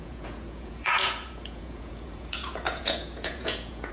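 A metal spoon clinks sharply against a ceramic bowl about a second in, with a short ring. A quick run of about six lighter clicks and taps follows near the end as the spoon and a small glass jar are handled.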